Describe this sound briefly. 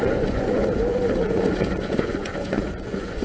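Norco Fluid full-suspension mountain bike rolling along a dirt trail covered in fallen leaves.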